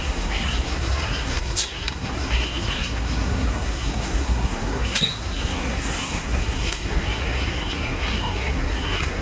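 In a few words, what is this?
bird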